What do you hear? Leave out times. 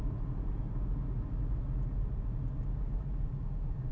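A car driving.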